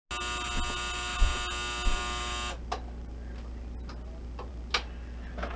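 A small electric motor whirs with a steady buzzing hum and a few low bumps, then cuts off about two seconds in. Light clicks and knocks follow as the oven and kitchen things are handled.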